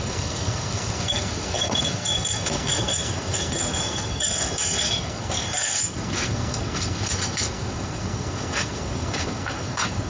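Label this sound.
teapot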